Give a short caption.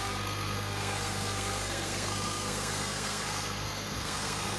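Mahindra 585 tractor's diesel engine running steadily with a constant low drone and a faint whine, while the tractor pulls a rotavator through a flooded paddy field during puddling.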